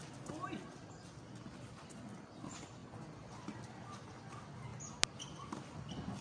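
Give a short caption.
Tennis ball struck by rackets and bouncing on a hard court.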